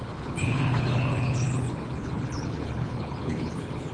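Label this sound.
birds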